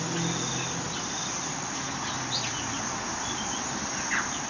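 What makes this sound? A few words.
insects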